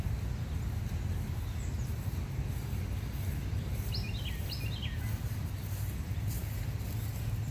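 Outdoor ambience: a steady low rumble, with a bird giving two quick falling chirps about halfway through.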